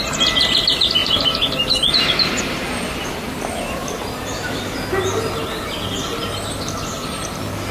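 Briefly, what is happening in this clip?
Small birds chirping.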